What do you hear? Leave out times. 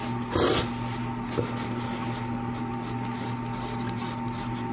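Graphite pencil scratching on sketchbook paper in short strokes as letters and lines are drawn, over a steady low hum.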